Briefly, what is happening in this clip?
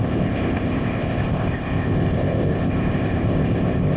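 Motor and propeller of a radio-controlled model aircraft running steadily in flight, a steady whine over wind rush, picked up by a camera mounted on the plane.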